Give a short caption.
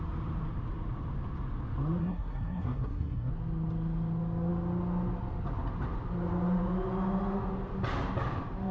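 Supercharged Audi S4's engine under way: a steady cruising note with small changes in revs.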